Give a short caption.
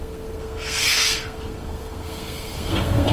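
A person blowing into a dishwasher's drain hose to push air back through a drain that won't empty.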